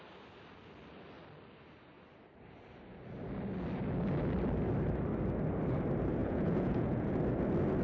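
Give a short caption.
Rocket engines igniting and lifting off: a sudden burst at ignition.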